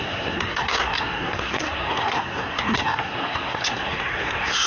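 Light clicks and knocks of metal and dishes handled on a wooden table, as the metal arms and legs of a folding portable gas stove are swung out. A brief hiss near the end.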